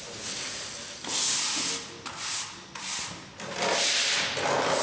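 Stiff-bristled push broom sweeping a wet floor in about five scraping strokes, growing louder, the loudest near the end.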